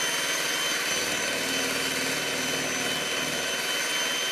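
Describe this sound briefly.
Electric kitchen appliance motor, such as a mixer, running steadily with a high whine over a hiss.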